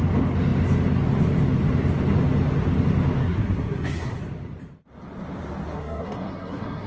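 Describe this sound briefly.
Korail metro train running, heard from inside the passenger car: a loud, steady low rumble.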